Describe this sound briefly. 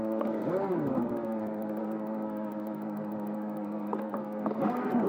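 Steady hum inside a car driving slowly in town traffic, with a few light clicks.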